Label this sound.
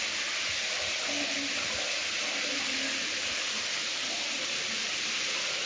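shower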